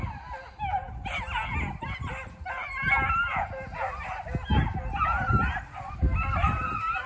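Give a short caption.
Beagles baying while running a snowshoe hare, several hound voices overlapping.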